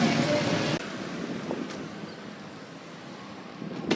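Street traffic noise with wind on the microphone. The sound drops abruptly about a second in, and there is one sharp click near the end.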